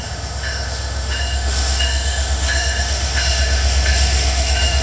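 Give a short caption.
A train passing.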